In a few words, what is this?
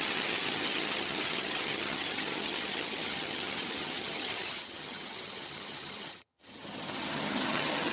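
water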